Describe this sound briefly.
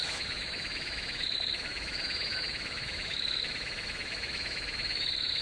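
Night chorus of crickets chirring steadily.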